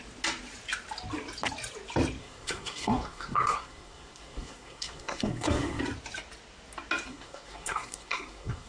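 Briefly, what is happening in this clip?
Wooden spoon stirring thin teff batter in a plastic bucket: irregular clicks and knocks of the spoon against the bucket, with wet slaps and drips of batter.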